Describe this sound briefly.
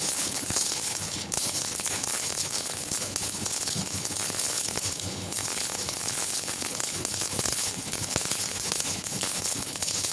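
MAG (CO2-shielded MIG) welding arc burning steadily along a corner joint, a continuous fast crackle with spatter flying off the weld.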